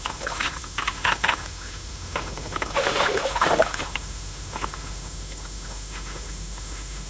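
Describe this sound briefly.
Shallow stream water trickling, with irregular close-up rustles, knocks and small splashes from handling at the water's edge.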